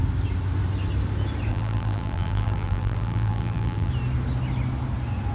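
Small birds chirping in short, scattered calls over a steady low rumble, with a faint held tone that slowly sinks in pitch.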